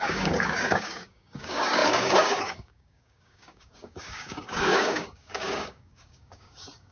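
A plywood cradle scraped across a concrete floor three times, each a rough drag of about a second as it is pushed into position.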